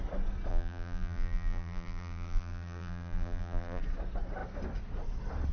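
4x4 camper truck driving over a rough dirt track, its engine running as a steady low rumble under frequent irregular rattles and knocks from the jolting body and load.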